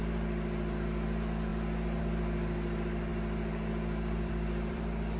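Small boat engine running steadily at one unchanging speed.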